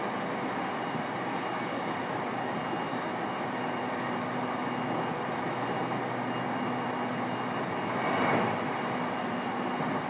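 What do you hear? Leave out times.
Interior running noise of a JR East E233-3000 series electric train, heard in a motor car.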